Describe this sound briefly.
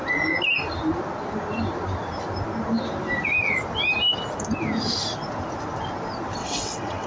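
Small birds chirping in short clusters of quick high notes, with two brief soft hissing sounds in between.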